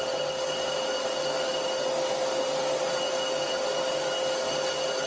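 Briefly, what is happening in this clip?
Lathe facing a cast iron brake disc with a carbide insert, under the steady airflow noise of a dust-collection vacuum hose at the cut. A steady ringing tone runs through it: chatter, the sign that the cut is too heavy.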